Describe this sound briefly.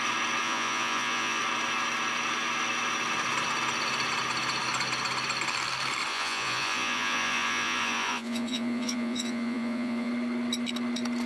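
Metal lathe running as it turns a small round metal part.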